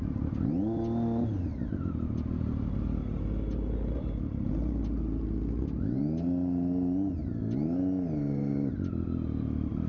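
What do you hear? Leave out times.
Triumph Street Triple 675 inline-three motorcycle engine accelerating through the gears while riding.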